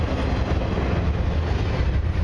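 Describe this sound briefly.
Flatcars of a long Canadian Pacific Expressway intermodal train, loaded with highway trailers, rolling past close by: a steady low rumble of wheels on the rails.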